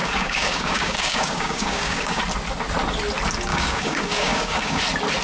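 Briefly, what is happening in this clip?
Hands rubbing soaked seeds in a plastic basin of water to loosen and wash off their husks.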